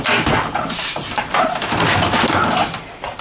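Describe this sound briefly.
Irregular knocks, clicks and clunks of a Norcold RV refrigerator's door and trim frame being handled and pushed into place in its cabinet.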